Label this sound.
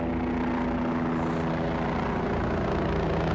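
vehicle engine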